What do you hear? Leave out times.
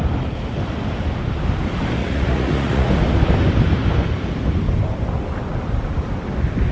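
Heavy sea surf breaking and washing over a rocky shore in rising and falling surges, with wind buffeting the microphone.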